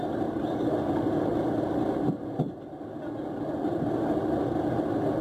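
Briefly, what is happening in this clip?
Fishing boat's engine running steadily.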